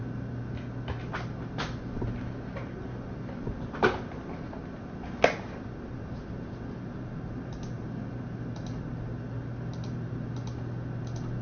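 Scattered clicks and taps of a computer keyboard and mouse, two of them louder about four and five and a half seconds in, with fainter ones later, over a steady low electrical hum.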